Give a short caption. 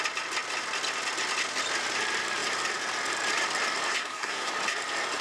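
ATV engine and drivetrain running steadily while riding a rough trail, with a constant mechanical clatter and rattle, the engine note drifting a little up and down with the throttle.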